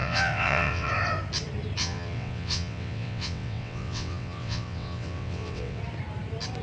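A chicken gives one drawn-out call for about a second and a half at the start. Short sharp high chirps follow every half second or so, with a quick run of small repeated notes in the middle, over a steady low background hum.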